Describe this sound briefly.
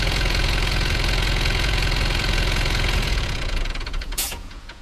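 Hino Liesse bus's J05D four-cylinder diesel engine idling steadily.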